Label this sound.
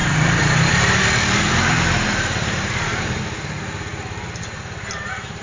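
vehicle engine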